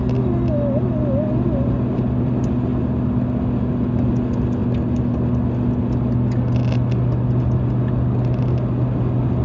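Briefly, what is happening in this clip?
Steady road noise of a moving car heard from inside the cabin: a constant low drone of engine and tyres.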